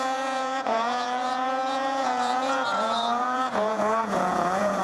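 Snowmobile engine held at high, steady revs while the sled skims across open water, the pitch dipping briefly a few times as the throttle eases.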